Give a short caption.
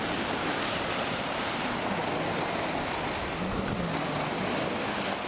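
Sea surf and wind buffeting the microphone, a steady loud rush.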